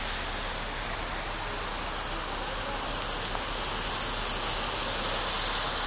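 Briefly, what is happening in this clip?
Steady rushing hiss of water as cars plough through deep floodwater on the street, throwing up spray.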